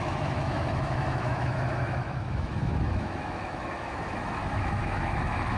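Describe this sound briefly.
A heavy diesel truck engine running as it manoeuvres slowly.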